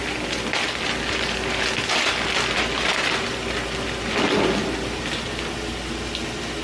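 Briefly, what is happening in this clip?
Kitchen clatter of utensils and dishes: scattered clinks of a knife and utensils against plates and containers over food sizzling in a frying pan.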